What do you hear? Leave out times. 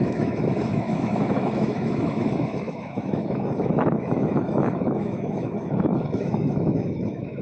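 Steady, rough rumbling noise of travelling along a smooth asphalt path, the kind made by wheels rolling and wind on a moving microphone.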